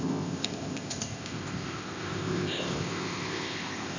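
Light metallic clicks as steel clutch plates are slid by hand onto the splined clutch basket of a Suzuki Raider 150, over a steady low background rumble.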